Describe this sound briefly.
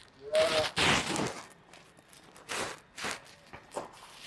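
Small scrap-wood fire crackling with irregular snaps and pops under a drum of boiling water.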